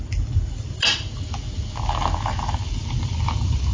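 Beer pouring from a can into a cup and fizzing, faint and steady from about two seconds in. A single sharp click about a second in.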